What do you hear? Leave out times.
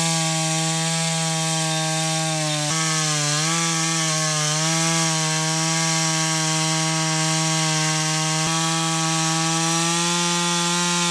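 Chainsaw in a chainsaw mill running at full throttle, ripping a white pine log into 1-inch boards: a steady engine note under the hiss of the chain cutting.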